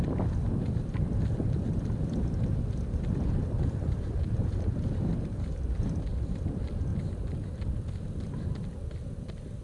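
Wind buffeting a moving camera's microphone while following a runner on an athletics track, with faint quick footfalls on the track. The rushing eases off over the last few seconds as the run ends.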